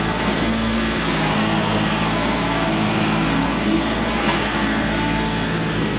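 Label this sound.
machine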